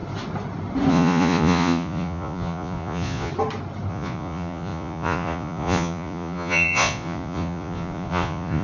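Hands working at a ceiling fan's central housing: scattered clicks and knocks of parts being handled. There is a louder scraping rustle about half a second in and a sharp click about six and a half seconds in.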